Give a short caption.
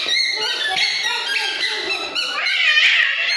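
Toddlers babbling and squealing in high-pitched voices, not forming words.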